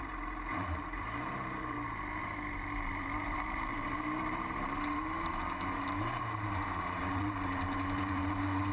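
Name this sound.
motorcycle engine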